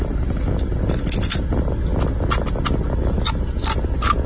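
Crunching of a Takis rolled tortilla chip being bitten and chewed: a dozen or so sharp, irregular crackles over a low steady rumble.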